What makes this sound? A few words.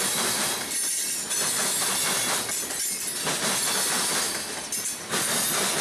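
train wheels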